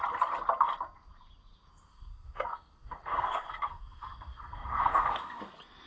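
Antifreeze coolant glugging and splashing as it is poured from its container into a Cummins diesel pickup's cooling system. It comes in two spells with a short pause about a second in, and a light knock comes just before the second spell.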